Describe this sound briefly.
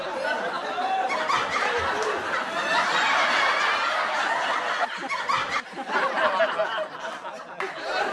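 Many people laughing and chattering together, continuously.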